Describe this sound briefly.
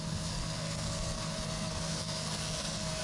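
A 2013 John Deere combine harvesting wheat with a MacDon FlexDraper header.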